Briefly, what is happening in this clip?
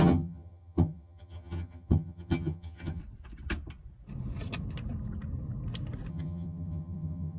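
Small metal in-room safe being handled: its door swung open and shut and its lock worked, giving a scatter of sharp metallic clicks and knocks.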